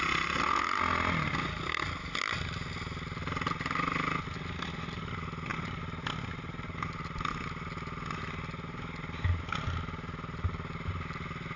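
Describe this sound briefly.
Single-cylinder four-stroke engine of a Kawasaki KX450F dirt bike, heard from the rider's helmet camera while riding.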